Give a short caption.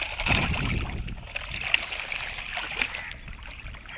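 Shallow water sloshing and splashing as plastic toy vehicles are pushed through it.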